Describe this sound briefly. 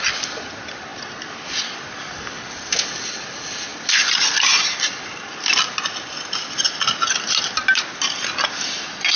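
Hands working in a shallow muddy pool, filling a clear plastic bag with water: irregular splashes, drips and crinkles of plastic.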